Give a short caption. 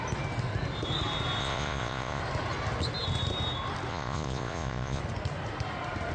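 Volleyballs being hit and bouncing on a hard sport court, a scatter of sharp knocks over the steady chatter of a crowd in a large hall.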